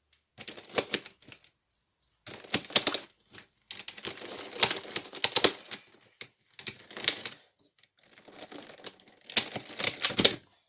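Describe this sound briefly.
Plastic 3x3 Rubik's cube pieces clicking and snapping as they are pushed into the cube one after another, in quick flurries of clicks with short pauses between them.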